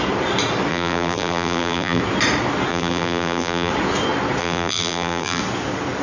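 Tableware clinking at a meal: a handful of sharp clinks of serving spoons and dishes against plates and bowls, the loudest about five seconds in, over a steady low hum.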